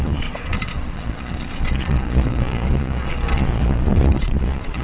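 Trikke three-wheeled scooter rolling over skatepark concrete: a loud, steady low rumble of wheels and wind on the microphone, with a sharp click about half a second in.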